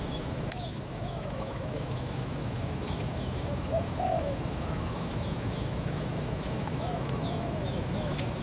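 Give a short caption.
Mixed bird calls, low cooing and short chirps, over a steady high-pitched insect drone.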